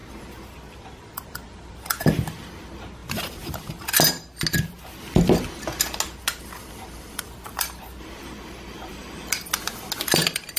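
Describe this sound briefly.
Microwave-oven light diffuser covers, black plastic frames with clear panes, handled and set down on a table: irregular clicks, taps and clatters.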